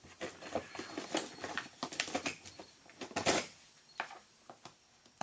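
Handling noise at a wooden workbench: a string of small, irregular clicks and taps as pliers and small parts are picked up and set down, loudest about three seconds in.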